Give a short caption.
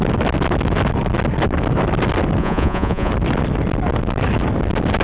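Loud, steady wind buffeting the microphone, over the low rumble of a moving vehicle.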